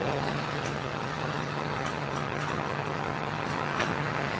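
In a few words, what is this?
truck engine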